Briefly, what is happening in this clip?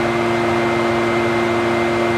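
Echo backpack blower's two-stroke engine and fan running steadily at a constant speed: an even rushing of air with a steady whine over it.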